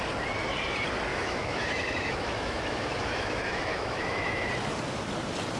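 Coastal ambience: a steady rush of surf, with a short, high call repeated about once every second or so.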